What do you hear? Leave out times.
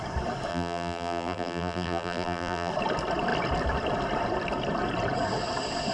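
Underwater noise picked up by a dive camera during a scuba dive: a steady rushing, bubbling hiss, with a few brief low thumps.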